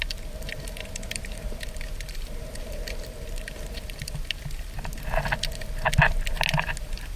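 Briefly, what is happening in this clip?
Underwater sound picked up by a camera submerged in a shallow tide pool.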